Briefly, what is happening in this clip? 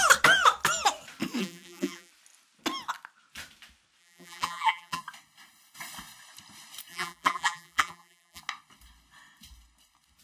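A woman coughing and letting out pained, whimpering vocal cries in bursts, a reaction to the burn of super-spicy seaweed.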